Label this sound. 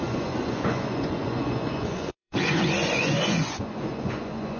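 power screwdriver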